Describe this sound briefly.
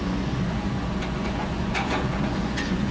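Diesel engine of a Zoomlion hydraulic excavator running steadily while it digs and loads dirt.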